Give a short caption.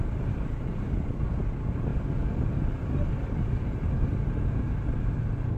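Motorcycle engine running steadily while riding.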